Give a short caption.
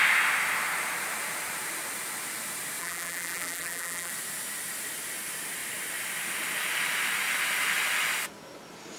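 Airbrush spraying dark green paint at a lowered air pressure.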